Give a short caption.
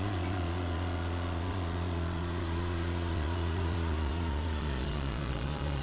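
Vehicle engine running steadily while driving.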